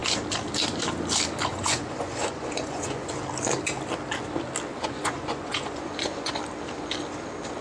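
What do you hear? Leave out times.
Close-up crunching and chewing of crispy deep-fried chicharon bulaklak (pork ruffle fat): sharp, crackly crunches coming in quick clusters, over a faint steady hum.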